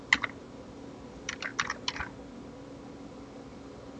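A few faint computer keyboard keystrokes over near-silent room tone: one keystroke under half a second in, then a quick run of about four around one and a half seconds in.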